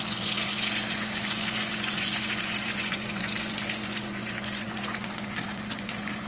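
Liquid egg white sizzling in a hot oiled frying pan as it is poured in. The hiss is loudest at first and settles, turning to scattered crackles and pops near the end as the egg sets.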